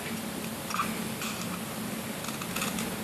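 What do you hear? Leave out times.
Scissors snipping slits into a cardboard tube: irregular sharp snips and clicks.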